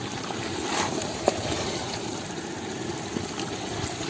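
Wooden spatula stirring wet chicken masala in a large aluminium pot, with a few light knocks against the pot over a steady background hiss.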